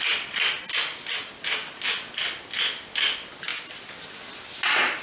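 Hand-twisted pepper mill grinding pepper into a mixing bowl, a steady series of grinding strokes about three a second that stops about four seconds in; a single louder knock follows near the end.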